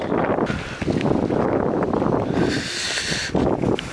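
Wind buffeting the camera microphone in uneven gusts, making a rough rumbling noise.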